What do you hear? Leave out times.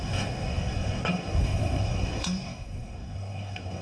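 Hammer blows on a flat blade wedged into the slip joint of a steel 4-into-1 extractor collector, striking to crack the tack weld that holds the pipe in. About six sharp metallic hits spaced unevenly.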